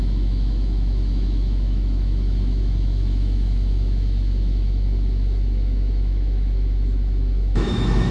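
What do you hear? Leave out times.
Steady low rumble of construction machinery engines.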